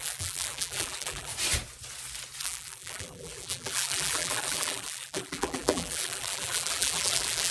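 Rustling and crinkling of a Tranquility Select disposable adult brief and sweatpants as they are tugged and adjusted at the waist.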